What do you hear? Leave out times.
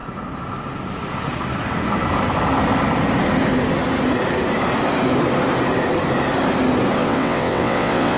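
A JR Central 383 series limited express electric train runs through a station without stopping.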